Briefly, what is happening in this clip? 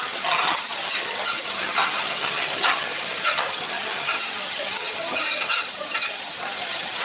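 Okonomiyaki of cabbage and pork belly sizzling on a hot teppan griddle, a steady frying hiss, with frequent short scrapes and taps of metal spatulas on the griddle.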